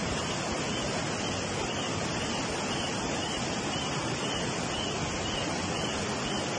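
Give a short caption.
Muddy floodwater rushing down a street as a torrent: a steady, even rush of water.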